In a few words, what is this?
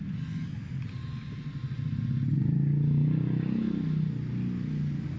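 car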